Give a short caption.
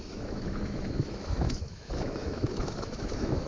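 Mountain bike rolling fast down a rocky dirt trail: steady rumble of the tyres over gravel with constant small rattles and knocks from the bike, under wind buffeting the handlebar-mounted camera's microphone.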